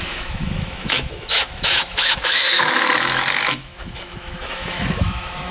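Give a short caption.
DeWalt cordless impact driver driving screws into pressure-treated timber. It gives several quick trigger blips.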